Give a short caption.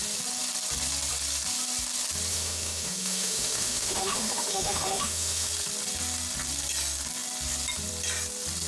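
Annatto (atsuete) seeds sizzling in hot cooking oil in a wok, stirred and scraped with a metal spatula.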